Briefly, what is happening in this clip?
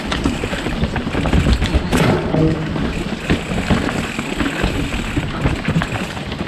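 Mountain bike rolling over a rough, rocky trail: tyres crunching on dirt and stone, with the chain and frame rattling and scattered knocks from rocks and roots.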